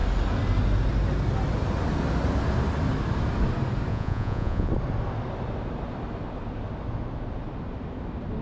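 City street traffic: a heavy vehicle's engine rumble and road noise, loudest at the start and slowly fading over the following seconds.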